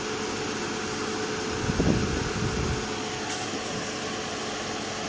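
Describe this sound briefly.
Hot-air rework station blower running steadily: an even airy hiss with a faint steady hum.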